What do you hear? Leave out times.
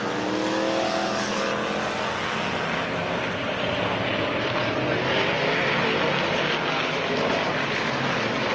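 Several winged vintage race cars' engines run on the oval at once, a dense, loud drone whose pitch rises and falls as the cars pass and change speed.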